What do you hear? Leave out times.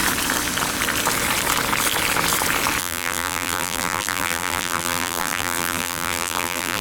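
Water at a full boil in a titanium cup: steady bubbling with many small pops and crackles, a couple of them a little louder.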